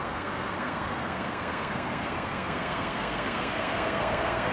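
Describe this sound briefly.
Heavy-haul convoy passing close: tractor units pulling multi-axle low-loader trailers.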